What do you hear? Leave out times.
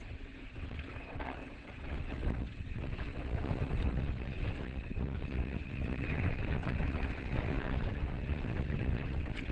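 Mountain bike descending a dry, stony dirt trail at speed: wind buffeting the action-camera microphone over the rolling of knobby tyres on gravel, with occasional knocks and rattles from the bike over bumps.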